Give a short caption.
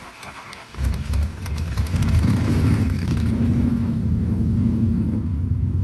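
Turbocharged Ford Coyote V8 in a stripped Fox-body Mustang accelerating hard, heard from inside the cabin.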